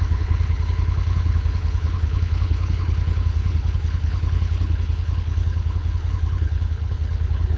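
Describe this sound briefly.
Can-Am Defender Limited side-by-side driving over a rocky dirt trail, heard from inside its cab: the engine's steady low drone.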